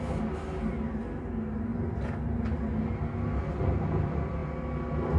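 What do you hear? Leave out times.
Refuse collection lorry running steadily, with a low hum and rumble muffled by window glass.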